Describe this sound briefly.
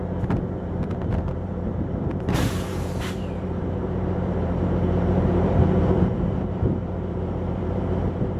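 Amtrak passenger train standing at a platform, its diesel locomotive running with a steady low hum.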